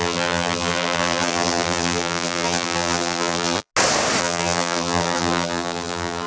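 Ocean surf breaking on the beach and washing up the sand, a steady rush of white water, with wind buffeting the microphone. The sound cuts out for an instant about three and a half seconds in.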